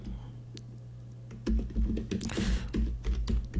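Typing on a computer keyboard: a few scattered key clicks at first, then a quick run of keystrokes from about one and a half seconds in, over a low steady hum.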